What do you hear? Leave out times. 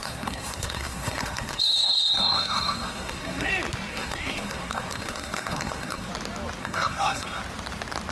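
Players shouting to each other across a football pitch, with one short, shrill blast of a referee's whistle late on, the loudest sound.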